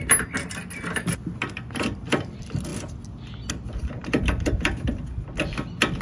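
Scattered metal clicks and rattles from a Heininger 6033 keyed hitch-pin lock being fitted onto the end of a hitch pin and locked with its key, with the key ring jingling.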